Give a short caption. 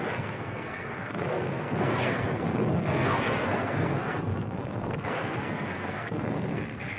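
Artillery fire and shell explosions on an old newsreel soundtrack.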